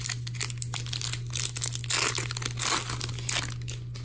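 Foil wrapper of an Upper Deck hockey card pack crinkling as it is torn open and the cards are pulled out: irregular crackles, loudest about two and three seconds in.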